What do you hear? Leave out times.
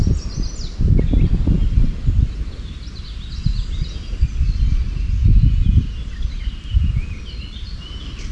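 Birds singing in short chirping phrases.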